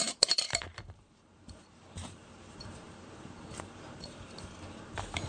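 A glass jar being handled: rustling and a few sharp clinks about half a second in, scattered light ticks, then a soft knock with clinks near the end as the jar is set down on a foam mat.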